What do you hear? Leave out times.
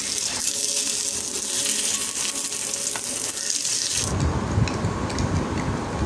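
Egg frying in oil on a flat iron tawa.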